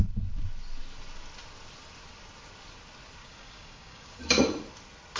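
Potato slices frying in hot oil in an electric deep fat fryer: a steady sizzle that slowly fades as the last of the water cooks out of the potato. A low knock comes just after the start, and a short clatter about four and a half seconds in.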